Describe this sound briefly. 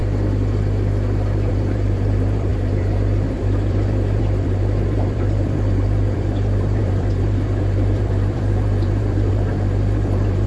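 Aquarium air pump humming steadily, with air bubbling up through a sponge filter.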